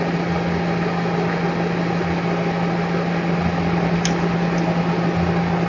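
Steady low electrical hum with a hiss of room noise, and one faint short click about four seconds in.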